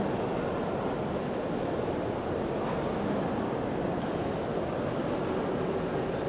Zürich, UNI, Schweiz - Lichthof, Mensa
Ich stehe im Treppenhaus, oberhalb des Lichthofes.